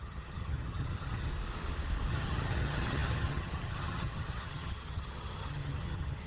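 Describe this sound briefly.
Kubota M6040SU tractor's diesel engine running hard under load, pulling a rotary tiller through deep mud, its engine note shifting several times.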